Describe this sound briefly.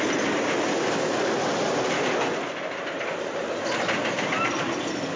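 Rocky Mountain Construction hybrid roller coaster train running along its steel I-box track over a wooden structure.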